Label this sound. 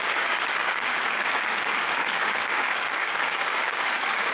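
applause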